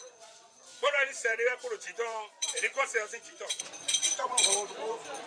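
Glass bottles clinking against one another as a hand moves among them, several sharp clinks in the second half, with a man's voice alongside.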